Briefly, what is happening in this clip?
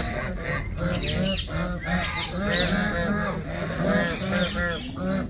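Canada geese honking over and over, many short calls that rise and fall in pitch, over a steady low hum.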